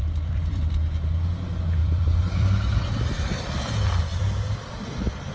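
1976 Corvette's 350 small-block V8 exhaust as the car drives away, a low steady note with a slight rise in engine speed partway through. It cuts in suddenly just after the start and gets quieter near the end as the car pulls off into the distance.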